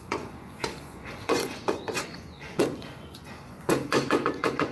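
Wooden spatula knocking and scraping in a frying pan while stirring chicken and vegetables, single knocks every half second or so. About four seconds in comes a quick run of about six sharper taps against the pan, each with a short metallic ring.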